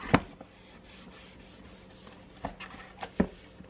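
Paper notebook being handled: pages and cover brushing and rubbing under the hands, with a sharp tap about a third of a second in and another near the end.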